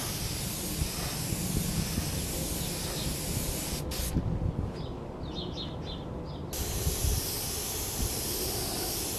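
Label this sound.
airbrush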